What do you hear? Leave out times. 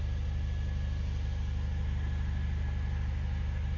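Mercedes-AMG CLA 45's turbocharged 2.0-litre four-cylinder idling steadily, heard from inside the cabin as an even low hum.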